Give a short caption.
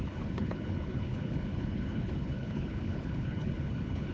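Steady low rumble of an airliner cabin's background noise.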